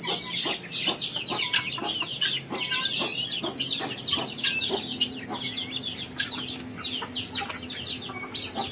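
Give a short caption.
Chicks peeping without pause in a fast run of high, falling cheeps, mixed with hens' calls and scattered sharp clicks.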